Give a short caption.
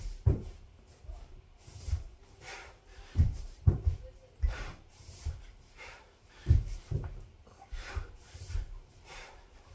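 Burpees on a wooden floor.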